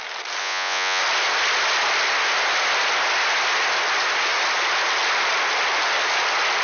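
Large audience applauding: dense, steady clapping that fades away near the end.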